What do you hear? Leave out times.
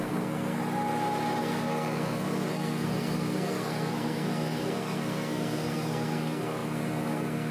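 Steady engine drone of machinery at work: a New Holland skid steer loader's diesel running as it drives about, together with the small portable generator that powers the compost screener.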